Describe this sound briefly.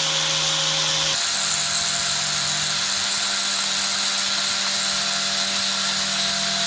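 Electric rotary sander with a foam-backed sanding disc grinding the coating off a steel scissor blade: a steady high motor whine over a gritty hiss.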